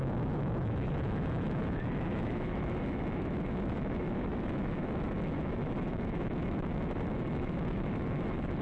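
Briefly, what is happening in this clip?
Electric motor and propeller of an FPV aircraft in flight, heard through the onboard camera's microphone as a loud, steady rush with a thin whine.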